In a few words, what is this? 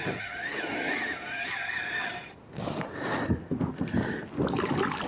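fishing reel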